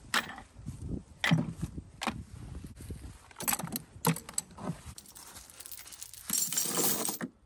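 Gear being dropped into a wooden box on a trailer: a series of separate sharp knocks and clunks. About six seconds in comes a longer run of metallic rattling and clinking as a steel chain is piled in, then another short clatter near the end.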